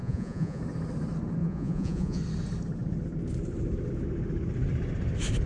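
New Holland tractor's diesel engine idling steadily.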